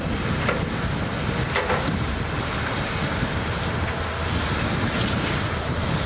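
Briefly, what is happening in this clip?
Åkerman tracked excavator running as it reshapes a rock breakwater, with wind on the microphone.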